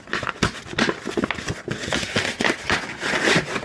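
Red paper envelope being handled and opened by hand: paper rustling and crinkling, with several sharp clicks.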